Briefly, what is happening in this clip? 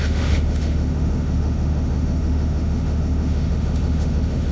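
Truck engine idling, heard from inside the cab as a steady low hum.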